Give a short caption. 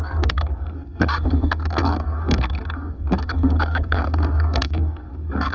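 Single racing scull being rowed at a steady pace, heard from inside the boat.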